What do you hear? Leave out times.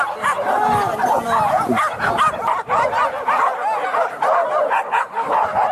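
A pack of leashed hunting dogs barking together without pause, worked up during a wild boar hunt.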